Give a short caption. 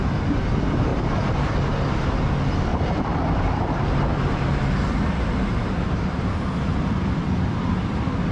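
Steady city street traffic: motor vehicles running close by, with a low, even engine hum under the rumble.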